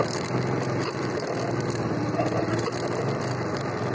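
Kuba X-Boss motorcycle engine running at low speed while the bike creeps through traffic, a steady fast-pulsing engine note.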